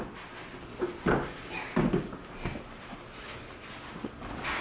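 Two sharp knocks about two-thirds of a second apart, with lighter clattering around them, from a toddler's plastic ride-on toy train being handled and bumped on a hardwood floor.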